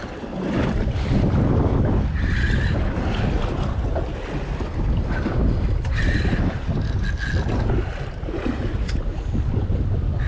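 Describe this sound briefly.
Wind buffeting the microphone over water slapping around a drifting boat, a steady low rumble.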